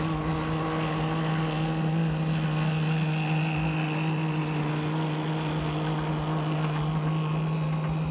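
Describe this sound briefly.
CMB 26cc two-stroke marine engine of a Pacer 70 RC racing boat running at speed with its CMB header and exhaust, a loud, steady high-pitched drone that holds one note. The engine is on a very rich mixture for its first runs, kept well short of maximum revs.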